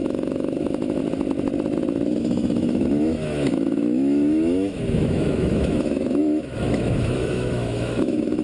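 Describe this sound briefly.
2012 KTM 250 XCW two-stroke single-cylinder dirt bike engine under way on a dirt trail, its revs climbing and dropping repeatedly with the throttle and gear changes, with brief dips when the throttle is shut.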